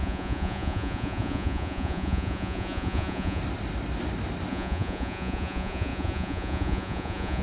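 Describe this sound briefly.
Freight train of container and swap-body flat wagons rolling past on the rails, a steady low rumble with a few sharp clicks.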